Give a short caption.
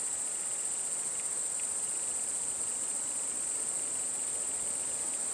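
Steady, high-pitched chorus of insects droning without a break.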